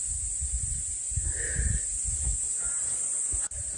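Forest ambience: a steady high hiss over uneven low rumbling on the microphone, with a single short bird call about one and a half seconds in and a sharp click near the end.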